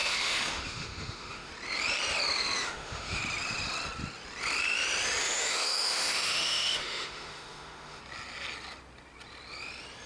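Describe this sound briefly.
Motors and drivetrains of 3D-printed radio-controlled cars whining as they speed up and slow down, the pitch rising and falling.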